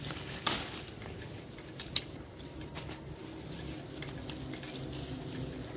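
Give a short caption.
Scattered light clicks and knocks, a dozen or so at irregular intervals.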